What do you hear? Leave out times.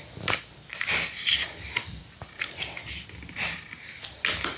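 Trading cards being handled one by one, the stiff card stock sliding and flicking against itself in a faint, irregular string of short rustles and clicks.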